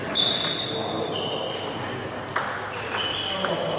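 Table tennis balls bouncing and striking in a large sports hall: several short, high, ringing pings, the loudest about a third of a second in, and a sharp knock about two and a half seconds in, over a murmur of voices.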